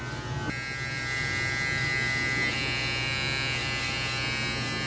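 Electric hair clippers running with a steady buzz, their tone shifting slightly about a second in and again midway.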